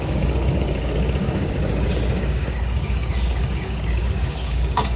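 Steady low outdoor rumble, with a bird repeating short falling chirps about once a second and one sharp click near the end.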